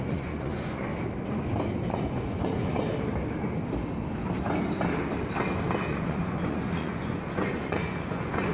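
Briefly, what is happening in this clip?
Freight train of covered hopper wagons rolling past close by: the steady noise of steel wheels on the rails, with a continual clickety-clack of wheels crossing rail joints.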